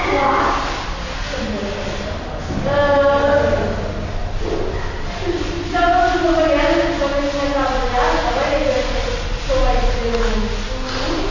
Recording of the interpretation class at Centro de Inclusão Social using a Sony M10.
Porto, Portugal